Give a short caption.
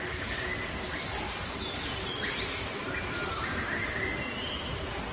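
Forest ambience.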